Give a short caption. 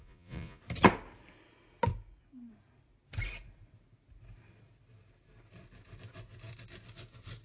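Kitchen knife cutting a Korean radish on a plastic cutting board.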